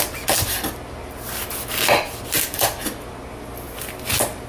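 Knife cutting a raw opo squash into finger-thick sticks: a handful of short, separate cuts at uneven intervals.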